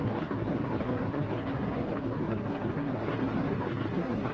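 Rotary newspaper printing press running: a steady, rapid mechanical clatter over a low hum.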